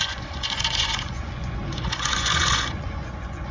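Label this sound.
metal scraping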